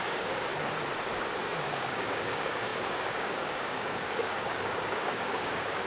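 Steady rush of river water flowing past.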